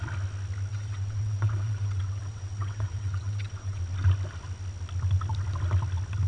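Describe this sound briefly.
A kayak being paddled on calm water.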